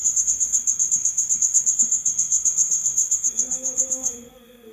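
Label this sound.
cricket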